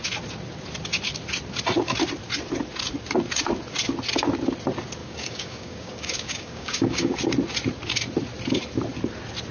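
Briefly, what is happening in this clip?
A hand peeler scraping raw potatoes.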